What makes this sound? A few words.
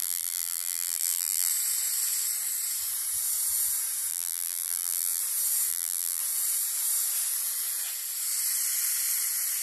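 water spray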